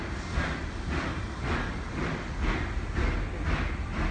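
Steam train running, with rhythmic pulses about twice a second over a steady low rumble of the moving cars.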